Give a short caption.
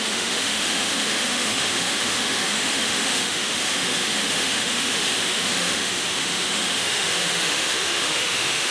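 Boeing 777-300ER's GE90 jet engines running at idle: a steady turbine noise with a constant high whine.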